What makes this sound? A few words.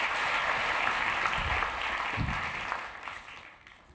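audience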